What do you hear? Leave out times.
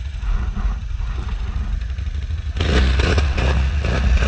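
Can-Am Renegade XXC 1000R ATV's V-twin engine running low and revving in several bursts as its wheels spin and churn through a mud puddle, the ATV bogged down and being worked free.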